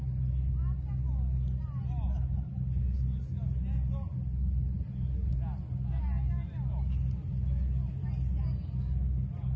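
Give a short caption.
Diesel engines of a motor yacht running as it moves slowly through the harbour: a loud, low, steady drone with a slow, even throb.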